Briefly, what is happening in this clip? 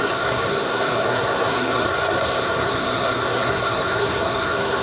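Milling machine spindle running steadily while a reamer cuts out a valve guide in a hit-and-miss engine's cylinder head: an even mechanical hum and hiss with a high whine, starting abruptly.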